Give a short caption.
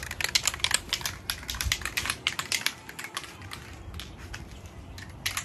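Aerosol spray-paint can being shaken, its mixing ball rattling in fast, sharp clicks.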